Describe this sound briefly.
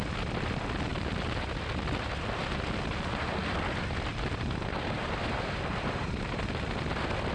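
A motorcycle under way: a steady low rumble of engine and road noise, with wind rushing over the microphone.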